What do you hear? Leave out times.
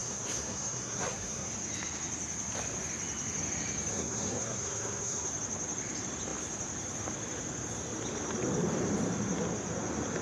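A steady, high-pitched insect chorus drones throughout.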